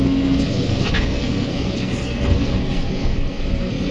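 Kobelco SK200 excavator's diesel engine running steadily under load with the hydraulics working, heard from the operator's cab, as the bucket swings and dumps dirt into a dump truck bed. A few louder thumps in the second half as the dirt drops into the truck.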